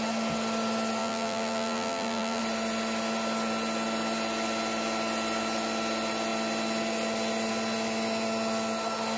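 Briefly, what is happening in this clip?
A motor-driven machine running steadily: a loud, even whirring rush with a constant hum that never changes pitch or level.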